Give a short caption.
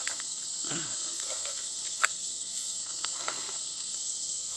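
Steady high-pitched insect drone from the creekside vegetation, with a few sharp clicks.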